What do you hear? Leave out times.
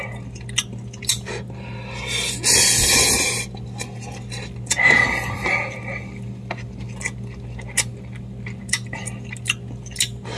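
A person eating instant cup ramen.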